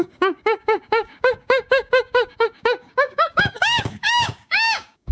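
Chimpanzee hooting: a quick run of short calls, each rising and falling in pitch, about four a second, that climb into a few higher, longer calls near the end. A brief low thud comes right at the end.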